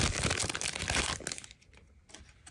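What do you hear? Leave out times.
Foil trading card pack torn open and crinkled by hand.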